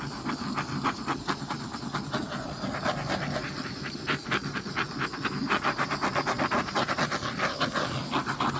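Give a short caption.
Handheld butane torch flame hissing steadily as it is passed over wet acrylic paint to pop air bubbles.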